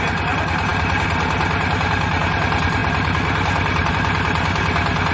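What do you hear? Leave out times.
Small single-cylinder horizontal diesel engine running steadily with no load, with a rapid low chugging beat.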